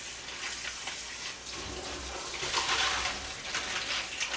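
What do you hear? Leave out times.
A pot of clam and anchovy broth boiling hard on a gas stove, giving a steady bubbling hiss that swells and eases, with an occasional clatter.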